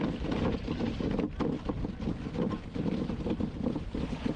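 Dog sled running over icy, packed snow: a steady scraping rush from the runners, with small crunches and clicks all through and wind buffeting the microphone.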